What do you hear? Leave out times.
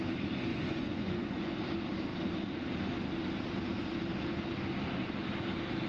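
Boeing 747's four turbofan engines running at taxi power as the jet taxis.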